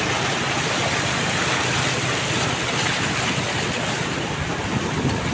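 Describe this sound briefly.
Steady rush of rain and splashing water as vehicles drive through a flooded street.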